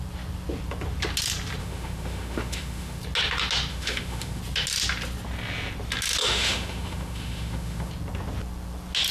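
Socket ratchet clicking in short bursts every second or two as the alternator's mounting bolts are tightened down, over a steady low hum.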